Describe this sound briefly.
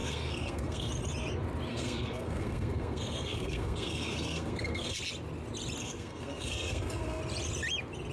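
A cage of cockatiels and other small parrots chirping.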